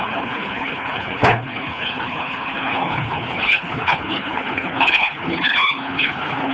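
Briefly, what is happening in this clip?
Tracked excavator's engine running steadily.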